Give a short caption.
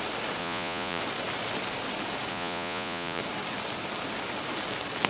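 Steady rain falling on a car, heard from inside the cabin.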